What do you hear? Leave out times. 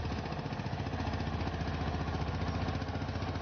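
Tractor diesel engine running steadily and loudly under load as it tows a heavily loaded rig.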